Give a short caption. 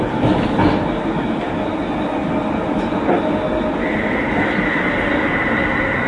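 Tram running along street track, heard from inside the driver's cab: a steady rumble of steel wheels on rail with a motor hum.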